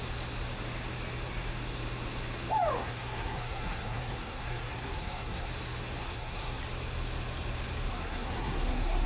綠屋民宿, 桃米里 Puli Township - In Bed and Breakfasts
In Bed and Breakfasts
Puli Township, Nantou County, Taiwan